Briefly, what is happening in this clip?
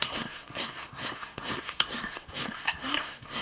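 Manual plastic hand air pump worked in a long run of quick, even strokes on a vacuum storage bag's one-way valve, drawing the air out of the bag as it compresses the clothes inside.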